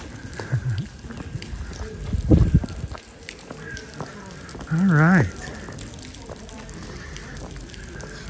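Outdoor background noise with low rumbling on the microphone, loudest about two and a half seconds in. A man's short spoken sound comes about five seconds in.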